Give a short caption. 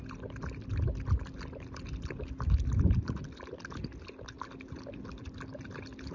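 A Shiba Inu lapping water from a stainless steel bowl: a long run of quick, wet laps against the water and the metal.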